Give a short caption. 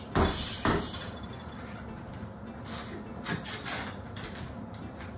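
Boxing gloves punching a hanging heavy bag.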